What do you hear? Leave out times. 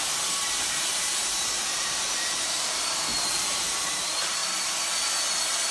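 Cordless stick vacuum running steadily, a loud rushing noise with a high whine, as its nozzle is brushed over a dog's coat.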